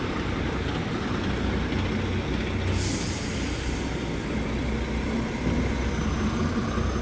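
Diesel semi-truck running at low revs while manoeuvring a semi-trailer, a steady low rumble. About two and a half seconds in, a short sharp hiss of compressed air from the truck's air brakes.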